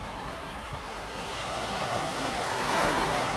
枋山鄉中山路三段, Fangshan Township - Late night seaside
Late night seaside, traffic sound, Sound of the waves
Zoom H2n MS+XY